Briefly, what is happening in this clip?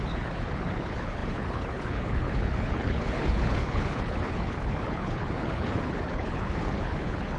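Wind blowing across an outdoor nest-camera microphone: a steady rushing noise, heaviest in the low end, swelling and easing in gusts.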